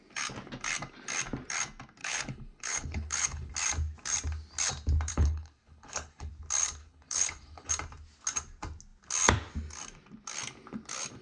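A sharp knock, then a socket ratchet wrench worked back and forth, clicking about twice a second with a few short pauses, backing out a bolt on a Poulan chainsaw.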